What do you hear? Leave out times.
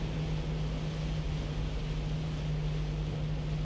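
Steady drone of a 1-ton box truck cruising on a highway, heard from inside the cab: an even engine hum with low road rumble and the hiss of tyres on a rain-soaked road.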